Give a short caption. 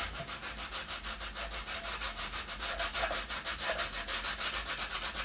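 Hand sanding with a piece of sandpaper, smoothing the rough bare-wood sides of an electric guitar body's control cavity: rapid back-and-forth rasping strokes in two long bouts, with a pause in between.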